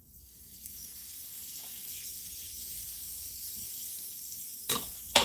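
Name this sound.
sizzling butter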